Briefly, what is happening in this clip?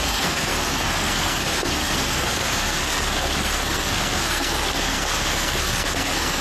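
Heavy rain falling steadily, heard from inside a camper, with an occasional louder drop.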